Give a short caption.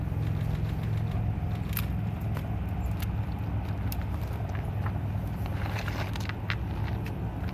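Steady low rumble of outdoor background noise, with a few faint scattered clicks and ticks; no gun is fired.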